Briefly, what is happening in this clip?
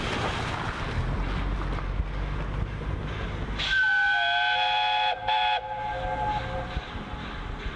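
Steam locomotive 60163 Tornado standing with steam hissing steadily.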